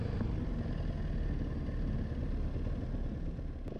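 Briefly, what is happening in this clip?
Yamaha WR450F's single-cylinder four-stroke engine running as the dirt bike is ridden, its pitch rising and falling with the throttle.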